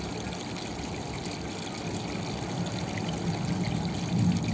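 Steady, even background hiss with no distinct events; a faint low murmur rises near the end.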